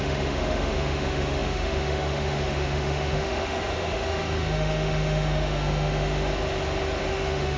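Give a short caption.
Loud, steady fan drone inside a double-decker bus, one unchanging hum throughout. The bus's diesel engine runs underneath, its lower note dropping out and returning a few times as the bus moves.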